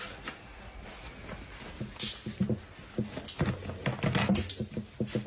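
Rustling, crinkling and small clicks of plastic and gauze wrapping being handled and pulled open by gloved hands, irregular and busier in the second half.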